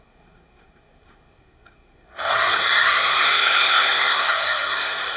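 Mafell KSP 85 circular saw switched on a little before halfway, its motor and blade spinning up fast to a high whine. The trigger is then let go and the pitch falls as the blade coasts down. It is run free without cutting, as a test that the newly fitted power connector works.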